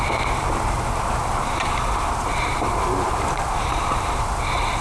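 Low, steady outdoor rumble with two sharp clicks, one at the start and one about one and a half seconds in, and a few faint, short high chirps.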